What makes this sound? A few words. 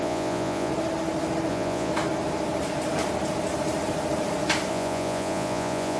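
bag making machine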